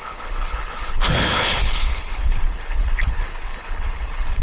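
A man sighs or breathes out close to the microphone about a second in, over a steady low hum, followed by a few faint clicks.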